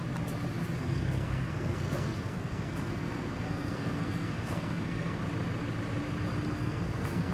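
An engine running steadily at a constant speed, a low even drone with no revving.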